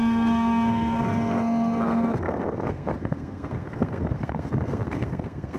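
Train horn sounding a long, steady multi-tone chord that cuts off about two seconds in. After it come the rattle and clatter of the moving train's wheels on the track, with wind buffeting the microphone.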